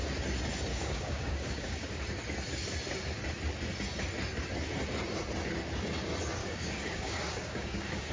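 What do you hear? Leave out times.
Loaded coal cars of a freight train rolling steadily past, steel wheels rumbling on the rail and clicking over the rail joints in a running clickety-clack.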